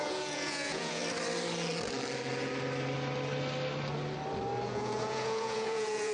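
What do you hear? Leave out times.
GT3 race cars at full throttle, several passing one after another. Their engines climb in pitch through each gear and drop at every upshift.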